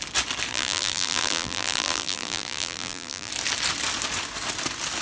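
Tissue wrapping paper crinkling and rustling by hand as an item is unwrapped from its box, with a few sharper crackles about a second in.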